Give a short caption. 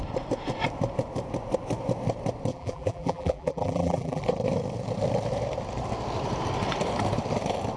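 Cruiser skateboard wheels rolling over paving slabs.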